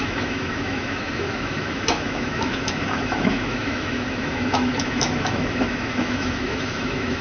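Soup simmering in a pot, a steady soft hiss, while miso is stirred in a ladle with wooden chopsticks. The chopsticks give a few sharp clicks, the loudest about one and a half seconds in and about five seconds in.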